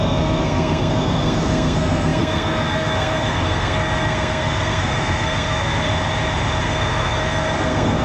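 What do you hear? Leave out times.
Ship's engine-room machinery noise: a steady drone with a constant whine on top, from the running auxiliary machinery and diesel generators.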